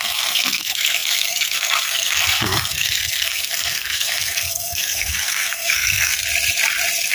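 Steady rushing hiss of water spraying from a garden hose onto plants, with a faint steady hum underneath.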